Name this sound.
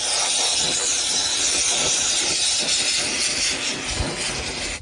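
spray foam can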